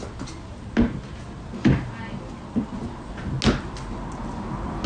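Dull wooden thuds and knocks, roughly one every second or so: feet landing on and stepping off a wooden plyo box, with a kettlebell working between them.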